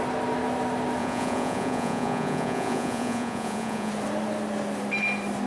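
A city bus's engine and drivetrain heard from inside the passenger cabin while it drives, a steady hum whose pitch drops a little a bit over halfway through. A short high beep about four and a half seconds in.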